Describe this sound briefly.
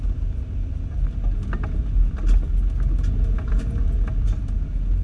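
Off-road 4x4 driving along a rutted, rocky dirt trail, heard from inside the cabin: a steady low rumble of engine and tyres with frequent clicks and rattles as the vehicle bounces over the rough ground.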